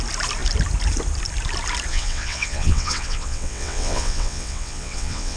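Light splashing and trickling of river water around a hand holding a steelhead in the water at a boat's side. A single soft knock about two and a half seconds in.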